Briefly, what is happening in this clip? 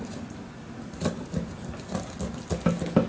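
Small sharp knife scoring a raw chicken breast on a plastic cutting board: irregular soft clicks and taps as the blade cuts into the wet meat and touches the board, with fingers handling the meat.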